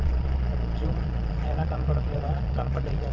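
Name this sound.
vehicle engine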